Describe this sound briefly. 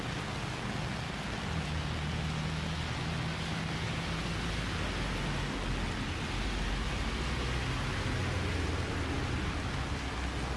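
Heavy rain falling steadily, with the low hum of vehicle engines beneath it.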